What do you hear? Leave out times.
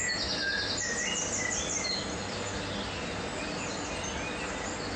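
Birds singing in high, rapid trills and short chirps, in three bouts, over a steady low hum, with a couple of soft knocks.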